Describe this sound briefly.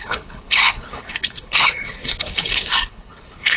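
Metal spoon scraping and clinking against a large aluminium serving tray as spiced chickpeas are scooped onto a plate: a run of short scrapes and clicks.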